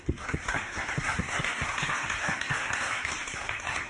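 Theatre audience applauding, a sudden start of many hands clapping that thins out toward the end.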